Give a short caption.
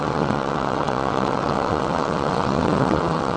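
Camper van driving slowly, its engine running with steady road and tyre noise, heard from a camera mounted on the van's roof.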